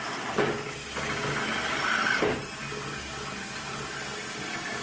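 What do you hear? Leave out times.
Parkside PBSA 12 D3 12-volt cordless drill in drilling mode, boring a larger masonry bit into a perforated clay brick.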